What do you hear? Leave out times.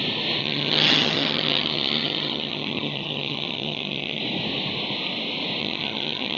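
Steady outdoor rushing noise, like wind or surf.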